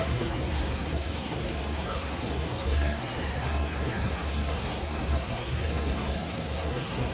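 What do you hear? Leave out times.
Insects chirring: one steady high-pitched note, with a faint low rumble underneath and a few faint short chirps.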